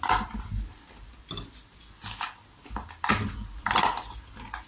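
Moulded sweets being pushed out of a flexible silicone mould and set down on a serving plate: a handful of short, soft rubbing and scraping sounds spread through the moment.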